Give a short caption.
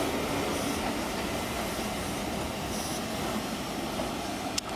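A train with a Class 56 diesel and the steam locomotive 60163 Tornado rolling slowly past: engine running, wheels clattering over the rail joints and points.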